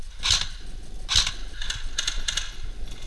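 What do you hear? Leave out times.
Airsoft rifle firing single shots.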